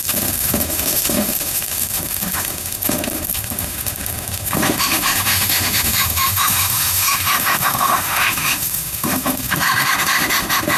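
Egg omelette sizzling in hot ghee on a tawa, with a metal spatula scraping and pushing around its edges against the pan. The scraping comes in short strokes and is loudest about nine seconds in.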